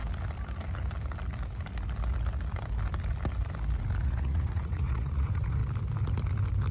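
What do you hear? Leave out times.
Steady heavy rain falling.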